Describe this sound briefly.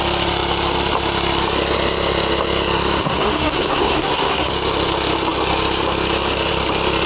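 1949 Bready walk-behind tractor's engine running steadily while it pulls a disc harrow through soil.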